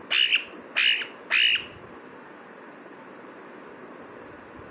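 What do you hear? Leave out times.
Green pet parrot giving short, harsh squawks in quick groups.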